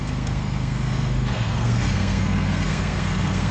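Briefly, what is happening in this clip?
A steady low motor-like hum.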